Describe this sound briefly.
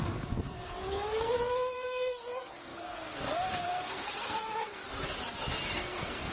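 Several radio-controlled model racing cars lapping a circuit, their high-pitched motor whines rising and falling as they accelerate and slow for the corners, overlapping one another.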